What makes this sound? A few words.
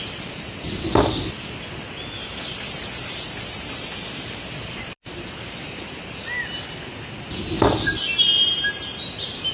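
pouring cement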